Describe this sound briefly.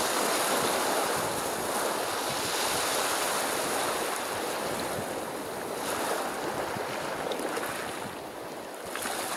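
Black Sea surf.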